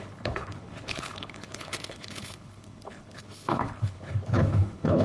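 Kitchen handling noises as food is taken out of a refrigerator: rustling and crinkling with light clicks, then three louder knocks of containers near the end.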